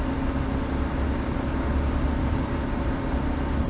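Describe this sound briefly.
Steady diesel truck engine rumble while a crane truck's boom hoists a steel ramp frame off a trailer.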